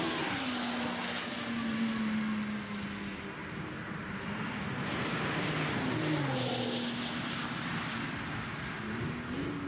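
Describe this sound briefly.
A string of cars passing one after another at speed on a racetrack, each engine note rising and falling in pitch as it comes up and goes by, with several overlapping at times.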